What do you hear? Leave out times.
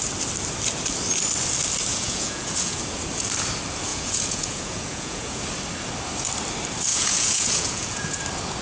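Dry leaf litter, twigs and tangled black rope fibres rustling and crackling as a hand rummages through them and pulls the fibres out, in several short bursts.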